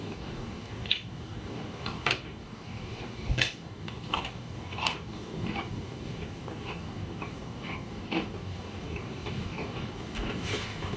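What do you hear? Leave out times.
A person chewing crispy fried chicken nuggets close to the microphone.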